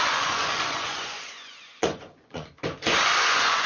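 Cordless drill run in two loud bursts, one at the start and one about three seconds in, each cutting in suddenly and fading away over about two seconds, with a few short clicks between them.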